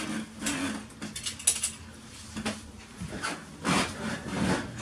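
Handling noise from a handheld camera carried by someone walking through rooms: scattered soft rustles, scuffs and light knocks, over a faint steady low hum.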